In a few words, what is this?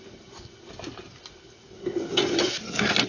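spoon and pot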